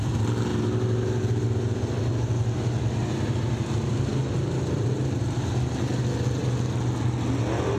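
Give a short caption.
Several dirt-track stock car engines running at low speed as the field circles slowly under caution, a steady rumble.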